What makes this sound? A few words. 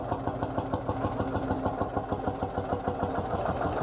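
tractor engine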